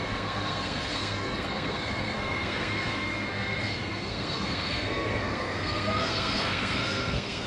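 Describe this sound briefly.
McDonnell Douglas KC-10 Extender's three General Electric CF6 turbofans running at low power with a steady whine while taxiing.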